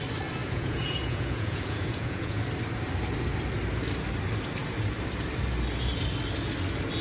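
Samsung 6 kg top-load washing machine running with a steady low rumble.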